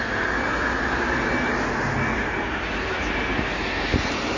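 Steady rumble of city street traffic, with a single sharp knock about four seconds in.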